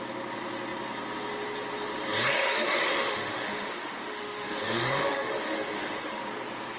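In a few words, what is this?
car engine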